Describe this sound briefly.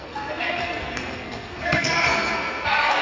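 A futsal ball being kicked and bouncing on a hard indoor court, with voices echoing around a large sports hall.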